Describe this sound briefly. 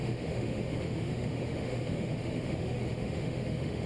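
Single-engine light aircraft's piston engine and propeller running steadily, heard loud inside the cabin.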